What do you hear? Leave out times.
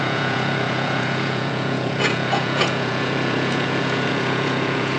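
Portable electric cement mixer running, a steady motor hum with the rattle of its drum gearing.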